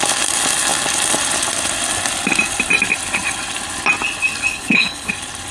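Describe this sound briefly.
Food frying in a tiny wok.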